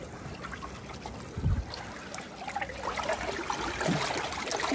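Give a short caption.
Shallow seawater sloshing and trickling over rocks as a hooked angel shark is drawn in.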